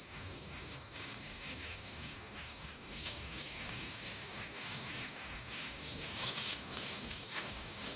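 Steady, high-pitched drone of cicadas, starting after a momentary dropout just at the beginning, with a few faint crackles about six seconds in.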